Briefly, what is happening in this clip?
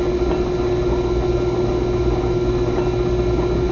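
Electric potter's wheel running at a steady speed, its motor giving a steady hum, while wet hands press and slide on the spinning clay to close in the top of an enclosed form.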